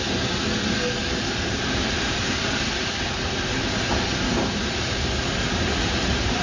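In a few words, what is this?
locomotive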